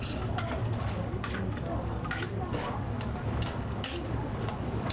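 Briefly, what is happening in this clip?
Stainless steel tongs clinking again and again against a steel bowl and pot rim as noodles are lifted out, over the steady bubbling hiss of a large pot of boiling broth and a low steady hum.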